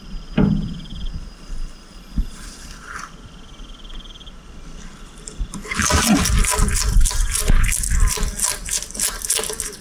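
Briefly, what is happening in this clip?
A bearded dragon crunching and chewing a darkling beetle.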